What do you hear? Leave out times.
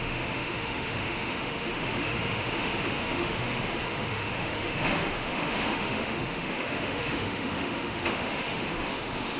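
Heavy rain pouring down steadily, an even hiss.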